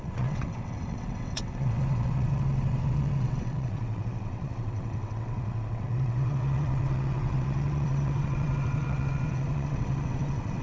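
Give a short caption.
Log truck's diesel engine running under way, heard from inside the cab: a steady low drone that steps up and down in pitch a few times.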